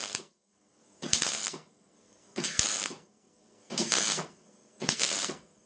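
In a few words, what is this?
welder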